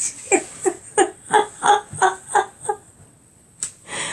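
A woman laughing: a run of about nine short, pitched 'ha's at roughly three a second that trails off, followed near the end by a short breathy sound.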